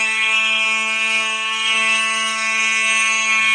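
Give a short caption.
Simplex fire alarm horns sounding in general alarm after a manual pull station is pulled: a loud, steady buzzing horn tone.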